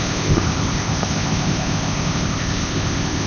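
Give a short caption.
2018 Nautique GS24 wake boat running at a steady pace, its inboard engine giving a steady low drone over the rush of water and wind.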